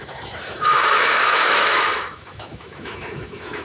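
A woman's single long breath out, starting about a second in and lasting about a second and a half.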